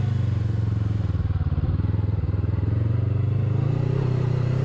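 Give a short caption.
Honda CB500X's parallel-twin engine running at low revs off-road.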